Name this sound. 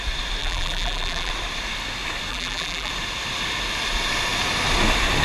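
river water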